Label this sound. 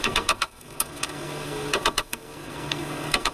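hand tool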